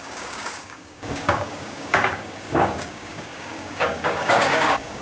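Wooden bushel basket knocking and scraping among live blue crabs in a wooden bin as the crabs are scooped up: a string of about five sharp knocks and clatters, the last one drawn out near the end.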